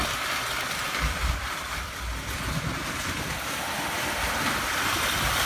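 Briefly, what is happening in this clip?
Prewar Lionel O gauge toy train, a steam locomotive pulling small tinplate passenger cars, running on three-rail tinplate track: a steady rumble and clatter of wheels and electric motor that swells and eases as the train moves along the layout.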